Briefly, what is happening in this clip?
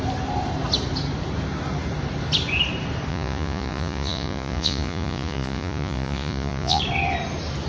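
Birds chirping in the trees.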